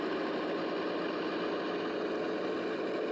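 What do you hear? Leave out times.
Engine sound of radio-controlled trucks running steadily.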